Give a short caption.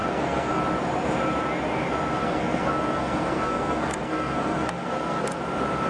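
A construction vehicle's backup alarm beeping steadily at an even pace over the din of engines and machinery on a steel-erection site.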